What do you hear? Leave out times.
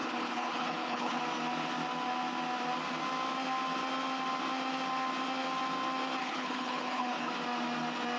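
Electric mixer grinder blending a papaya milkshake: a few light knocks.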